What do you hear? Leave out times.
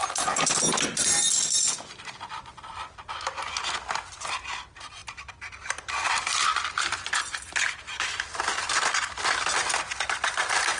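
Stainless-steel foil tool wrap being torn open with pliers on a steel bench plate, with crinkling and tearing foil and pliers clinking against the steel.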